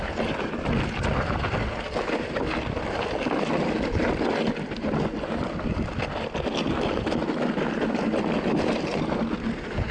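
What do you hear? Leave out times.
Mountain bike riding down a rough dirt trail: tyres rolling and crunching over stones, with the chain and bike clattering on the bumps and wind buffeting the microphone.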